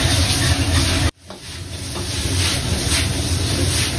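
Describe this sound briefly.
Stir-frying in a carbon-steel wok on a gas wok burner: the burner's low roar under the hiss and sizzle of food and sauce in hot oil, with the metal ladle scraping and knocking against the wok.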